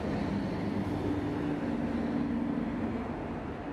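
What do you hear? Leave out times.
City road traffic.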